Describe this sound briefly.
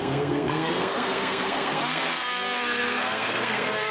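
Two Honda drag cars rev at the starting line, their engine pitch rising and falling over and over.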